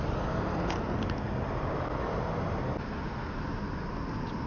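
Steady rushing of river current flowing under a bridge, with a couple of faint clicks about a second in.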